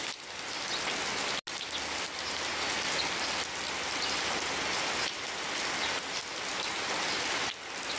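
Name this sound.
rain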